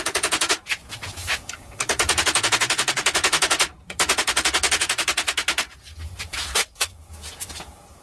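A brass hammer taps rapidly on a socket to drive a new ball bearing onto a bandsaw blade guide's side-bearing shaft. The taps come in three runs of about ten a second, and a single sharp click follows near the end.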